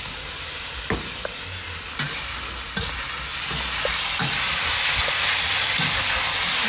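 Beef and vegetables frying with sauce in a hot wok, sizzling steadily and getting louder about halfway through, while a metal spoon stirs them with a few sharp clinks against the wok.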